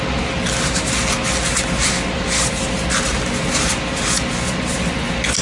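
Microfiber towel rubbing and wiping the polymer frame of a Smith & Wesson M&P Shield Plus pistol, in a run of short scratchy strokes. A sharp click of the frame comes near the end.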